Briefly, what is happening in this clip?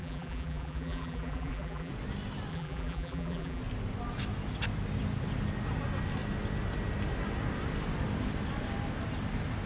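Steady, unbroken high-pitched insect drone from the trees, over a low background rumble.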